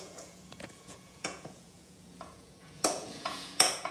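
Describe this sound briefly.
Stainless steel pots, lids and a spoon clinking and scraping in irregular knocks as cookware is handled, with a faint steady low hum underneath.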